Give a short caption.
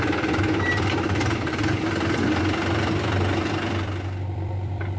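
Swaraj tractor diesel engine running, heard up close from the driver's seat.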